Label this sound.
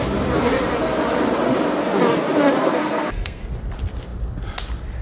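insect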